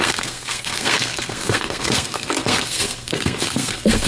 Sound effects > Objects / House appliances
Glass being manipulated in a box with thunks
I used this for a monster who broke through a glass window. The thunks are supposed to be similar to the monster hitting the window frame. Would work well for walking on glass as well. Made in studio, no background noise.
broken, crunch, shattered, stir, walking